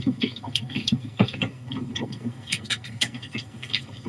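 Coax cables and their connectors being handled: irregular light clicks and rustling as the cables are moved and a coax tester is connected to a port.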